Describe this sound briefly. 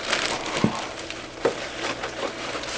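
Clear plastic bag crinkling and rustling as a computer monitor is handled and lifted out in its wrap.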